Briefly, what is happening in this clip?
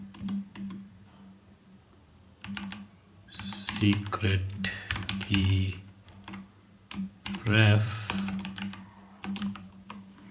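Typing on a computer keyboard: scattered individual key clicks with short pauses between runs of keystrokes.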